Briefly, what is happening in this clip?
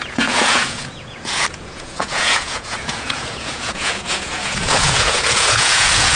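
Coarse salt and a foil-wrapped parcel being handled on a metal sheet.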